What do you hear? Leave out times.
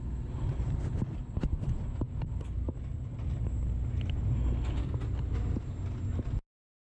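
Boat's engine running steadily at idle, a low rumble.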